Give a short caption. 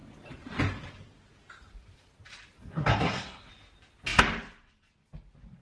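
Kitchen clatter.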